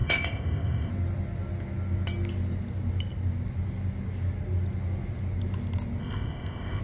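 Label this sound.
spoon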